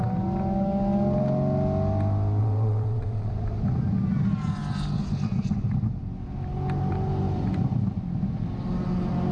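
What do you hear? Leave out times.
BMW E92 M3's 4.0-litre V8 under load on a race track, heard from inside the car.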